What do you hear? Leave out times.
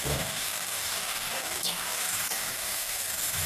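Chopped chicken with onions and red chillies sizzling in a hot kadai as a spatula stirs and tosses it. A steady frying hiss runs under the stirring.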